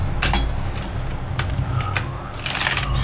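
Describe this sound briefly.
Typing on a computer keyboard: irregular key clicks, some coming in quick runs.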